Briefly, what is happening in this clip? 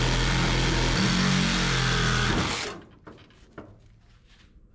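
Cordless reciprocating saw cutting through the seized steel lower door hinge of a 1960 VW Beetle, its motor note wavering as the blade works.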